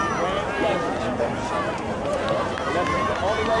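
A crowd of spectators talking and calling out, many voices overlapping at once.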